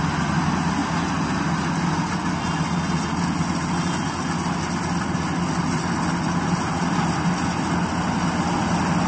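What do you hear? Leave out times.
GAM tracked rice combine harvester at work, its diesel engine and threshing machinery running steadily with a low hum.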